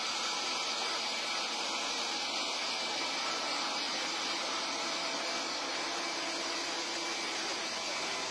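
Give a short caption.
Steady, loud whirring of running heavy machinery, from the truck-mounted rig's engine and hydraulics as it holds and lowers a concrete shaft ring.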